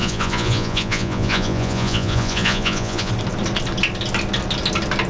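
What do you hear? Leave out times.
Freshly deep-fried chicken karaage sizzling on a wire rack, the hot oil crackling with scattered sharp pops over a steady low hum.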